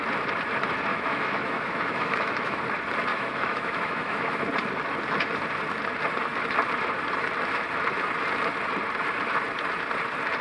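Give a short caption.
A car driving on a wet road in the rain: a steady hiss of tyres and rain, with small ticks scattered through it.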